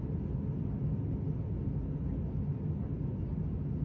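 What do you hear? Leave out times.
Steady in-cabin noise of an Airbus A350-900 in flight: the Rolls-Royce Trent XWB engines and the airflow make a loud, even low rumble, heard from a window seat over the wing.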